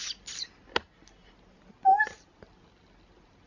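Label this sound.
cat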